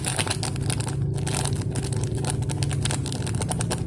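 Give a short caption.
Foil seasoning sachet crinkling and rustling as it is shaken and squeezed over a plate of instant fried noodles, over a low steady hum.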